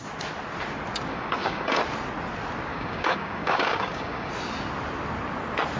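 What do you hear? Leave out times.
A disposable aluminium foil tray being handled.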